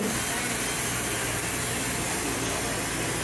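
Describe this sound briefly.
Steady rushing outdoor noise on the open deck of a ship at sea, likely wind and wake, under a low steady hum.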